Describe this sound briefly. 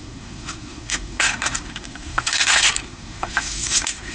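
Plastic blister pack on a cardboard backing card being torn and pried open by hand: a string of short crinkling, tearing rustles and clicks.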